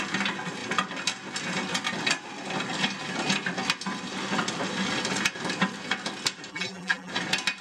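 Locomotive 1000 nut-cracking machine running with a steady motor hum while tropical almonds are crushed between its cone and cracking chamber, the husks and shells cracking and clattering in many irregular clicks.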